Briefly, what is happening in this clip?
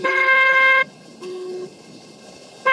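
A water taxi's horn sounding a string of short toots of differing pitch.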